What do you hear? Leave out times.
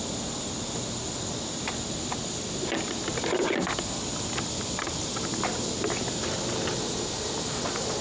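Steady high-pitched chirring of insects, with scattered clicks and rustles as a charger plug and its cable are handled and pushed into a battery's charging port.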